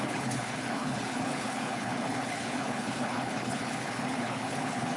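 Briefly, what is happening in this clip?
A thick slab of seasoned pork belly sizzling steadily on a wire grill over an open fire, with a few light clicks.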